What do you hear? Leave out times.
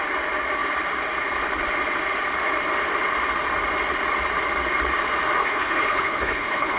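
Steady rolling rumble of a downhill soapbox cart's hard wheels on asphalt, growing gradually louder as the cart gathers speed.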